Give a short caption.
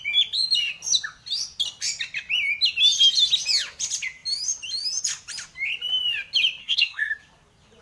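Oriental magpie-robin (kacer) singing loudly in a long, varied run of quick whistles, trills and chattering notes.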